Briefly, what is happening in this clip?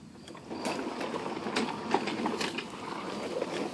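A red walk-behind lawnmower, engine not running, pushed by hand over a path and rough ground. Its wheels and deck rattle and clatter.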